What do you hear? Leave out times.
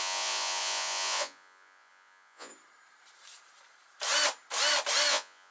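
Cheap cordless drill motor running steadily, turning the Myford lathe's cross-slide feed screw through a driving dog as a power feed.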